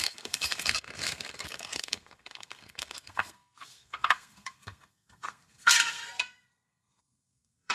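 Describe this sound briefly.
Hand work on small parts and tools: a run of separate clicks and knocks.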